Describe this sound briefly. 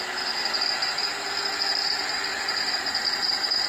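Insects chirring steadily at a high pitch, with a few faint clicks.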